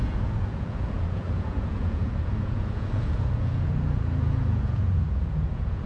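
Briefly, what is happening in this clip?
Passing road traffic makes a steady low rumble, with short vehicle horn toots.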